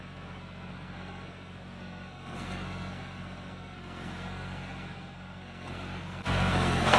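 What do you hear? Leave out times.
Kioti compact tractor's diesel engine running steadily at low speed as it creeps forward under loader work.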